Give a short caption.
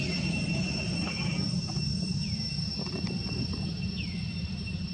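Steady, high-pitched insect chorus with a low hum beneath it, and faint short chirps now and then; it eases off slightly in the last part.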